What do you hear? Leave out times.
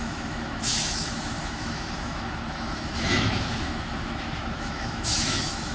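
Railway locomotive turntable turning with locomotives on its deck: a steady mechanical rumble.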